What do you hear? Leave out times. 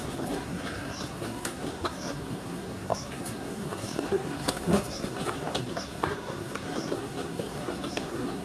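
Close-up chewing.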